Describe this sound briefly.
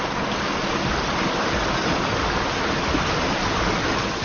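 Small stream flowing over stones, a steady wash of water.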